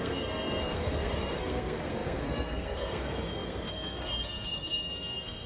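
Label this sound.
subway train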